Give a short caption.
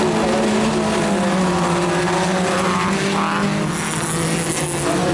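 Several autocross cars racing on a dirt track, their engines running hard together, with the engine pitch repeatedly rising and dropping as the cars accelerate and lift through the bends.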